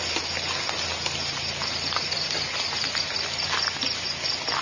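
Night insect chorus: a steady high-pitched buzz with a fast pulsing chirp beneath it. Scattered light ticks and footsteps on wet ground come through it.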